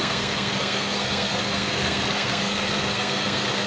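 Steady mechanical hum with an even hiss, unchanging throughout, as from a kitchen machine running.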